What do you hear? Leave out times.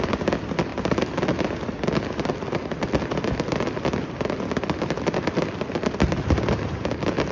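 Aerial fireworks bursting in a rapid series of bangs and booms.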